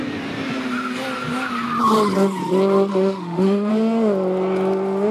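Race car engine running hard, then dropping in pitch through several quick downshifts about one and a half seconds in, with a brief tyre squeal. It then picks up and holds a steady note under load.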